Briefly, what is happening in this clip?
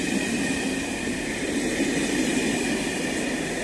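SNCB passenger train of M4 coaches rolling past close by, a steady rush and rumble of wheels on rail.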